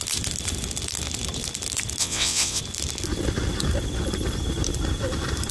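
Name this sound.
twigs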